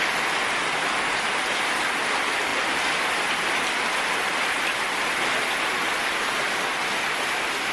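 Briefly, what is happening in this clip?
Heavy rain falling steadily.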